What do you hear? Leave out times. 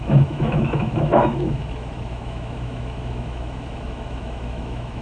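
A butter knife prying and scraping at a canning jar's lid seal, with knocks of the glass jar being handled on a wooden table, in short scattered clusters between long quiet stretches with a low steady hum.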